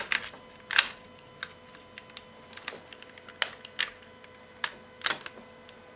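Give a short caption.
Plastic parts of a Transformers Sixshot toy clicking and snapping as it is handled and transformed.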